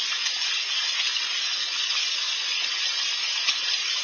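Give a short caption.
Steady hiss of moving water in a small garden pond.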